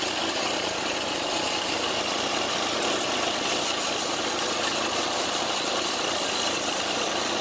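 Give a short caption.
A small engine running steadily at idle.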